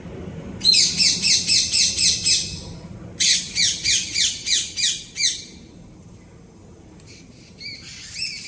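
A bird calling in runs of rapid, evenly repeated high-pitched notes, about five a second. There are two loud runs of about two seconds each, then a fainter, shorter run near the end.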